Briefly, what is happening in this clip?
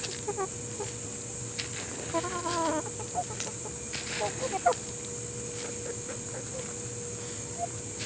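Barred Plymouth Rock hens clucking softly while foraging, in short scattered calls.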